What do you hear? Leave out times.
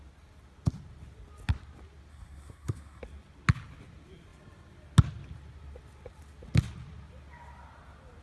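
A football being kicked again and again.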